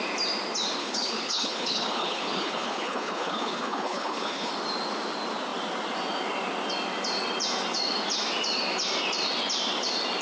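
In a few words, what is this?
bird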